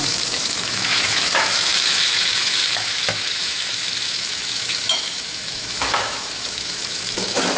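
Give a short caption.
Butter sizzling and foaming in a hot frying pan, a steady hiss with a few sharp clicks of utensils against the plate and pan.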